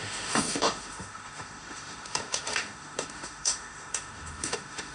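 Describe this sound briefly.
Package of live mealworms being opened and handled: scattered light clicks and taps.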